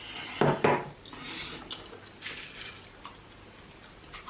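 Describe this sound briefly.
Crunchy plantain chips being bitten and chewed: a run of short crisp crunches, with a few louder sharp knocks.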